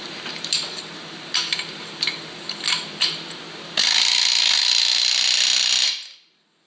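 Pneumatic air hammer driving a wheel lug stud through a front hub flange, in one loud rapid-fire burst of about two seconds that cuts off suddenly. Before it there are a few sharp metal taps.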